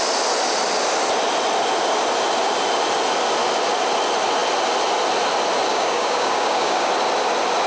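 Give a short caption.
Steady jet aircraft engine and airflow noise heard from inside the aircraft, with several high steady whines over the roar.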